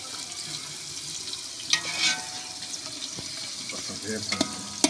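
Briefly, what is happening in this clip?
Freshly added sliced onions sizzling in hot ghee in a large cooking pot, the first stage of browning them for pulao.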